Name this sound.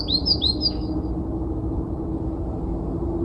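songbird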